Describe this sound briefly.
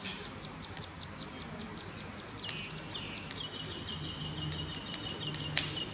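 Lump charcoal burning in a clay stove, giving off scattered sharp crackles and pops. Birds chirp in the background.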